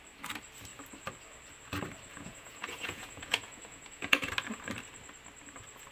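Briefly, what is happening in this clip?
Irregular clicks and knocks of a RAM module being pushed into a motherboard memory slot, with the slot latches snapping and the power supply cables being handled.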